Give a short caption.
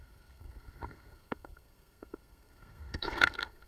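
A trout splashing in the shallows at the bank as it is unhooked and released, with scattered small knocks and rustles of handling.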